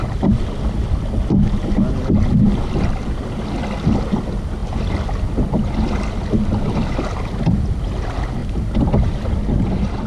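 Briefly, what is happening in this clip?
Small waves lapping at the edge of a reservoir.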